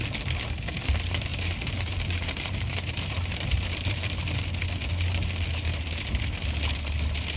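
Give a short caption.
Sleet and rain pelting the car's windshield and roof, heard from inside the cabin as a steady hiss with occasional louder ticks, over the low rumble of the car driving on a wet road.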